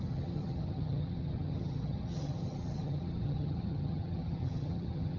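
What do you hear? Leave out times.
Steady low rumble of room noise with a faint hum. A few brief strokes of a marker on a whiteboard come through on top.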